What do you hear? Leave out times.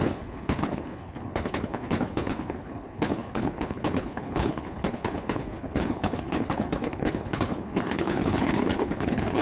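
Aerial fireworks.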